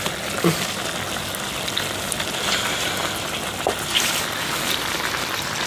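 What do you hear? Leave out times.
Vegetables sizzling faintly in a steel kadai over a wood fire, with scattered sharp clicks and knocks and a few short hisses.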